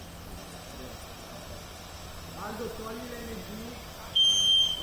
Soundscapes > Urban
antennas day ambience and movement
Northern Cross Radio Telescope ambience recorded with zoom h6 at Medicina Radio Observatory
day, antennas, telescope, ambience